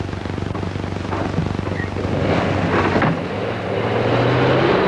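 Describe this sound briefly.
Car engine starting and revving up, its pitch rising as the car pulls away.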